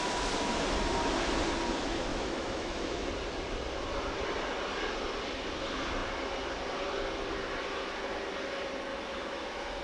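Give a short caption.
Airbus A330 twin-engine jet airliner on landing approach passing the listener.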